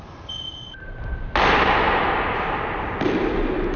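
Longsword sparring: a couple of short, high squeaks of shoes on the wooden floor, then about a second and a half in a sudden loud hit from the sword exchange that echoes off the bare walls of the court, and a second, smaller hit near the end.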